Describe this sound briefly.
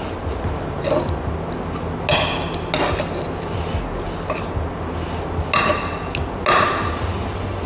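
A metal spoon clinking against the sauté pan and blender jug as cooked broccoli is scooped across: about seven sharp knocks at irregular intervals, each with a brief ring.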